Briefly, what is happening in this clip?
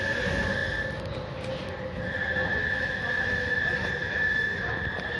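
Interior of an SNCF Z5300 electric multiple unit running into a station, with a steady rumble and a high-pitched squeal from its running gear as it slows.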